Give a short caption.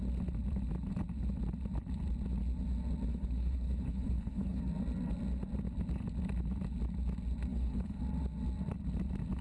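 A mountain bike rolling over a rough dirt trail, heard through a bike-mounted camera: a steady low rumble of wind buffeting the microphone, with a constant scatter of small rattles and ticks from the bike and the gravel.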